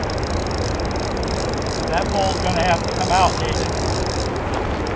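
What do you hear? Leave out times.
Steady rushing of churning water below a dam.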